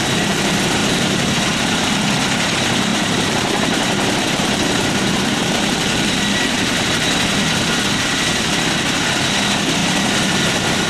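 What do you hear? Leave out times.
CH-47 Chinook tandem-rotor helicopter running on the ground, rotors turning: a loud, steady rotor noise with a high turbine whine over it.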